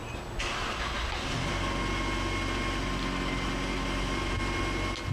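A motor starts abruptly about half a second in and runs on with a steady hum and whine. A few sharp clicks and taps sound over it.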